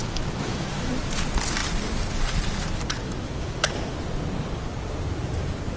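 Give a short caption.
Dry coconut fronds and husk fibre rustling as they are handled and laid on the ground, with a few sharp clicks and snaps, over a steady hiss.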